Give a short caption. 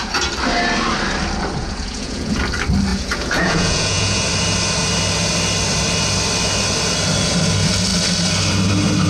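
Automatic drilling and chamfering machine at work on a valve lifter.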